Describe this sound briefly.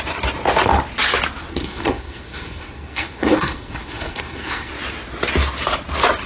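EVA foam pieces coated with tacky contact cement being handled and pressed together along their seams: faint scattered rustles, scrapes and sticky tearing sounds.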